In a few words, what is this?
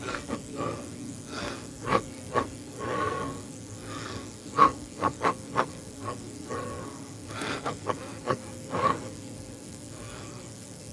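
breathing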